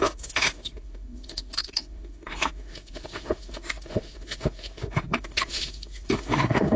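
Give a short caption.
Metal spoon clinking and scraping in a bowl as an energy-ball mixture of oats, nut butter, dried fruit and seeds is tipped in and mixed.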